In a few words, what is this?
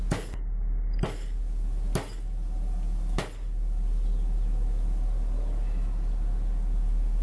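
knocking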